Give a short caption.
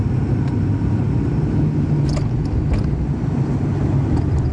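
ATR 72-500 turboprop engines and propellers droning steadily, heard through the cabin on final approach.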